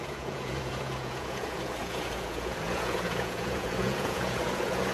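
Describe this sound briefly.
Sherp amphibious ATV's engine running steadily as it fords a river.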